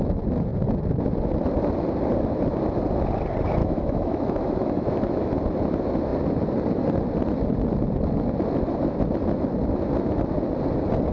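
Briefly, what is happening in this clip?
Steady wind rushing over the microphone of a camera mounted outside a moving car, with the car's driving noise underneath.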